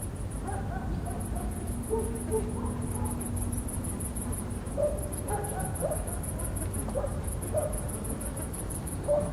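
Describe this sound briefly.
Insects chirring in a summer field: a faint, high-pitched, finely pulsing drone, with a few short faint calls lower down.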